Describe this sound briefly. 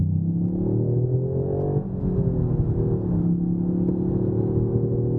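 Toyota GR Yaris's 1.6-litre turbocharged three-cylinder engine heard from inside the cabin, accelerating through the gears of its six-speed manual.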